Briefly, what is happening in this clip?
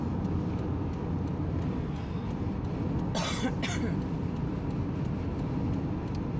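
Steady road and engine noise heard inside a car driving at highway speed, a low rumble that does not change.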